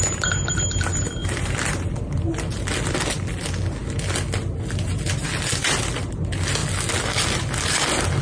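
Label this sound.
handling noise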